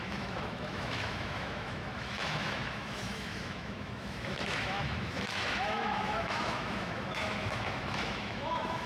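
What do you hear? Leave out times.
Ice hockey play in a rink: sharp irregular clacks of sticks and puck striking the ice and boards over a steady background of arena noise, with scattered shouts from spectators and players.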